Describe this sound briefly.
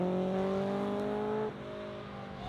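Cars accelerating hard away, one after another. Each engine note climbs steeply and drops back at every gear change.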